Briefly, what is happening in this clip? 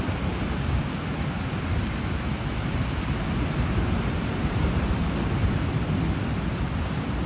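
Ocean surf washing on a beach, a steady rush of noise, with wind buffeting the microphone.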